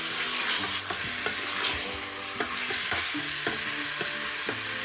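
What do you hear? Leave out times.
Meat and onion sizzling as they fry in oil in an Instant Pot's metal inner pot. A wooden spoon stirs through them, with a few short knocks and scrapes against the pot.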